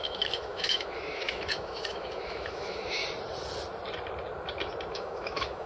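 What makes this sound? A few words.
toy train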